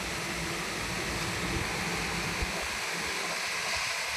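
Steady background hiss, with two faint clicks about two and three seconds in as the plastic phone clamp and head of a tripod selfie stick are handled.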